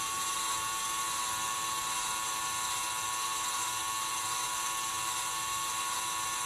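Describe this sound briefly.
Small electric motor running a Tucher & Walther T 556 tin-toy scythe-peening model, a steady high whine with its gear train turning.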